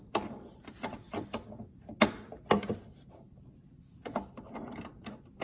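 Hold-down clamp on a CNC router's T-track bed being slid into place and tightened against an MDF board: a string of irregular clicks and knocks, the loudest a little over one and a half seconds in.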